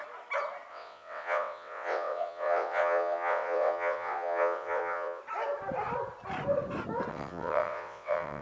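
Dog whining and yipping in a run of short, high calls, faint throughout.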